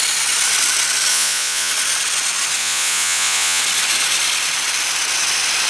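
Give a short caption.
Many battery-powered plastic toy trains running together on plastic track: a steady, high whirring and rattling of small motors, gears and wheels.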